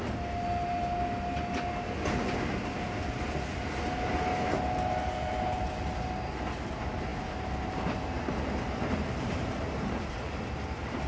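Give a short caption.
Toei 5500 series electric train running, heard from inside the passenger car: a steady rumble of wheels on rail with rhythmic clacking over the rail joints.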